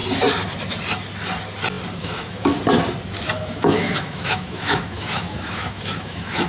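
Wooden spatula stirring and scraping grated coconut as it dry-roasts in a pan, a rough scrape with each stroke, about two a second. The coconut has roasted to brown.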